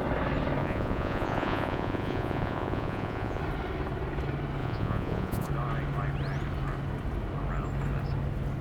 Battery Park, New York, NY, USA - Battery Park, Lower Manhattan
Battery Park, Lower Manhattan: sound of water, helicopters passing by and announcements from the tour boats.
Zoom H6